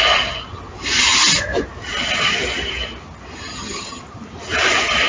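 A person breathing hard, four faint, airy breaths of about half a second each, from the effort of holding a plank.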